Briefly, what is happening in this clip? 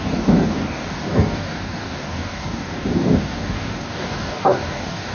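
Steady rain hiss.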